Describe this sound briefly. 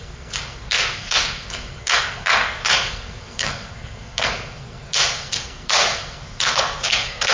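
Body percussion by a group of performers.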